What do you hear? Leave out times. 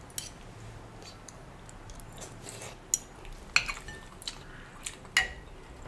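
Metal spoon and fork clinking and scraping against ceramic dishes while eating, in scattered sharp clinks, a few ringing briefly.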